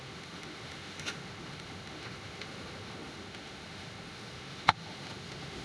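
Onions frying in a pan on a portable gas stove, a steady sizzle. About four and a half seconds in, one sharp click as the lid of a jar of pasta sauce is twisted open.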